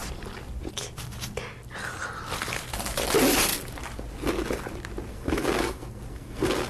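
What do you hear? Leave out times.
Close-miked crunching and chewing of a black Doritos tortilla chip: a run of crisp, irregular cracks.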